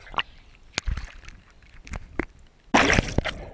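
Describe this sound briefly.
Swimming-pool water sloshing, bubbling and splashing right at a waterproof action camera as it goes under and back above the surface.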